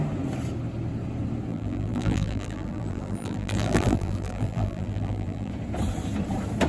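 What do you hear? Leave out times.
McNeilus front-loader garbage truck with a carry can, its diesel engine running steadily throughout.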